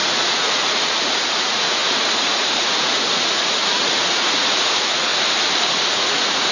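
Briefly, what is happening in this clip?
Waterfall: water pouring and crashing in a steady, unbroken rush.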